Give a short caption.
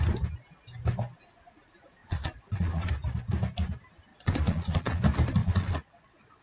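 Typing on a computer keyboard.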